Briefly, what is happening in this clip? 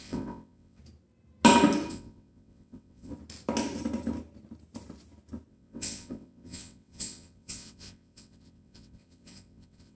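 A kitten playing with a small stick toy on a tiled floor: irregular scuffs, scrapes and light taps as the toy is batted and skids across the tiles.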